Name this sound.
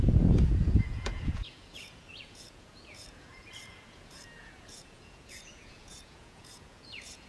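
bird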